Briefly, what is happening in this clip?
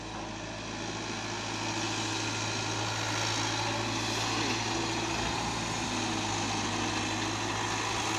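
Diesel engines of a Caterpillar E120B excavator and a small loaded dump truck running steadily.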